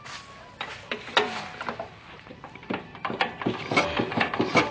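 Small single-cylinder diesel engine being hand-cranked with a starting handle: a few clanks about a second in, then from about three seconds in a quickening run of sharp, even knocks as it is spun up to start.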